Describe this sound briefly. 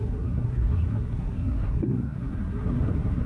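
Airflow buffeting the microphone of a pole-held camera during a tandem paraglider flight: a steady, loud low rumble of wind noise.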